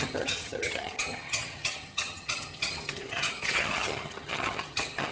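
Light clicks and clatter of food being handled over a frying pan, a quick irregular run of short sharp ticks, two or three a second.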